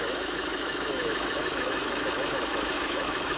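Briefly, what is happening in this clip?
Volkswagen Jetta's common-rail diesel engine idling, a steady, unchanging running noise.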